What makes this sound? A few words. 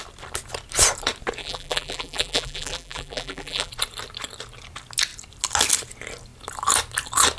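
chewing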